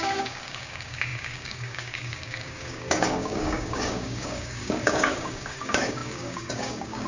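Chopped red onions sizzling in hot oil and ghee in a large metal wok. From about three seconds in, a metal spatula scrapes and stirs across the pan roughly once a second.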